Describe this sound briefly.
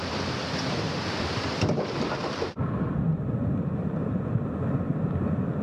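Rushing of a fast, swollen flood river: a dense, steady noise of churning water.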